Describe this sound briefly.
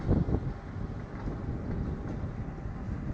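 John Deere 5405 tractor's three-cylinder diesel engine running steadily under load while pulling a disc harrow through stubble, growing louder as it comes closer.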